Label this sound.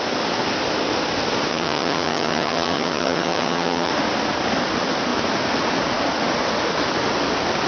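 rushing water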